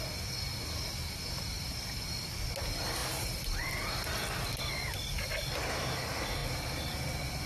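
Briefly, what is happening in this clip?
Insects chirring steadily at a high pitch at night.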